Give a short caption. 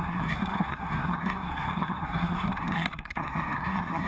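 Skis sliding over soft, tracked-up snow: a continuous scraping rush, muffled and rumbling through the GoPro Hero2's waterproof housing.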